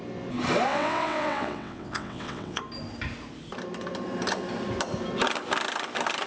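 Power wrench running in bursts as the rear suspension is taken apart. A short run about half a second in rises and falls in pitch, and a longer rapid rattling run goes from about the middle to near the end.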